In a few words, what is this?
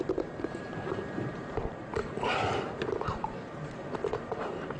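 chewing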